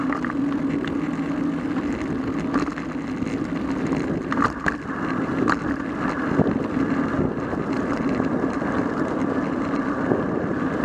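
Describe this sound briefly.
Mountain bike ridden along a dirt trail: a steady rumble from the tyres with frequent rattling clicks over bumps. A higher buzz comes in for a few stretches.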